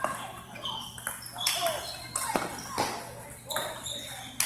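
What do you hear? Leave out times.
Table tennis balls clicking off rackets and tables in rallies.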